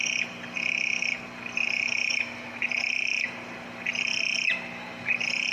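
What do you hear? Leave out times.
Owl calls.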